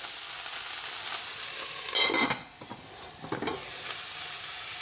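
Chopped escarole sizzling as it sautés in olive oil in a pan, with a steady hiss. A utensil stirs and scrapes against the pan twice, about two seconds in and again a second or so later.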